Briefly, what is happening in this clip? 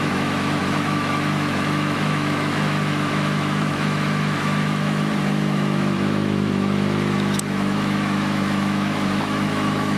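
2007 Yamaha YZF-R1's inline-four engine idling steadily, just after being started, through an aftermarket slip-on exhaust.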